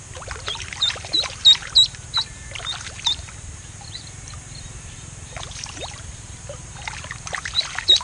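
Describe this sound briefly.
A live duckling jigged across the water surface as snakehead bait: small splashes and dabbles of water, with a few clusters of short, high peeps.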